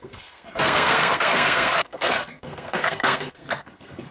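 Plastic front bumper cover of a Mk4 Toyota Supra scraping and crackling against the car as it is worked free, in one long burst about a second in, then several shorter ones.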